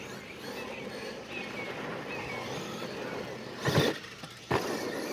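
Scale RC monster truck driving hard on dirt, its motor revving up and down, with two loud thumps about three and a half and four and a half seconds in as it hits a ramp and comes back down.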